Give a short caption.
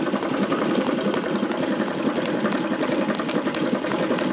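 Old belt-driven air compressor running steadily, driven by an electric motor on a variable frequency drive, making a rattling racket throughout. The racket comes from a pulley that is not straight, which makes the compressor bounce.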